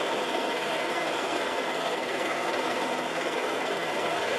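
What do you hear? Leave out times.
Home-movie film projector running steadily, its motor and film-advance mechanism giving a constant mechanical whirr with a steady hum.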